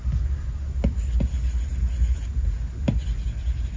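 Apple Pencil tip tapping and stroking on an iPad's glass screen: a few faint taps about a second in, shortly after, and near the three-second mark, over a low steady hum.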